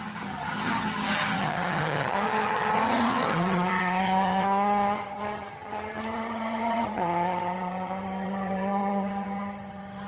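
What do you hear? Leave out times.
Rally cars at full throttle on a tarmac stage, their engines revving hard.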